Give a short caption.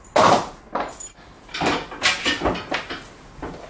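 Hard-shell suitcase being handled: irregular clicks and knocks from its shell and fittings, mixed with short rustles of fabric, in a small room.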